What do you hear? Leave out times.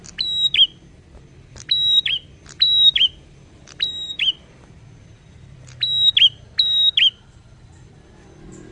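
Ashy tailorbird singing: loud, sharp, high notes that drop quickly in pitch.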